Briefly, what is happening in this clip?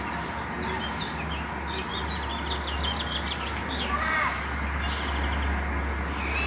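Songbirds chirping and trilling against a steady outdoor background.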